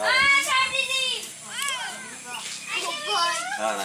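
High-pitched voices calling out and chattering, several at once, with sharply rising and falling pitch.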